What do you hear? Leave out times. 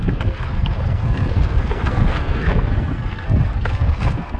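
Water splashing and rushing around a kayak as it is paddled down a shallow river, with repeated paddle splashes.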